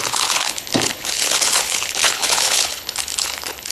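Clear plastic packaging crinkling as a wrapped bundle of bagged diamond-painting drills is picked up and handled, with a single knock about a second in.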